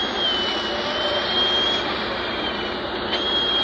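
Steady hissing roar of a burning minibus being hosed down by firefighters, with a high whistling tone that wavers slightly in pitch.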